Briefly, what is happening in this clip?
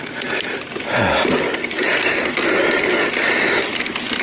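Mountain bike rolling fast over a dirt trail.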